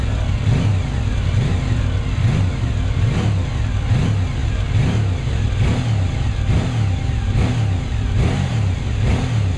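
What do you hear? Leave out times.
Sport motorcycle engine started.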